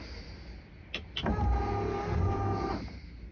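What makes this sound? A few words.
wiper motor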